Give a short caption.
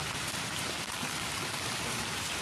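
Steady rain falling, with a few louder single drops hitting close by.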